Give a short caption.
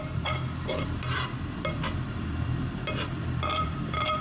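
A metal spoon scraping and clinking against a nonstick wok as cooked minced meat is pushed out into a bowl, in quick irregular strokes over a steady low hum.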